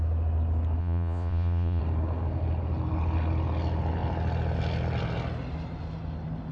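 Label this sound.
diesel locomotive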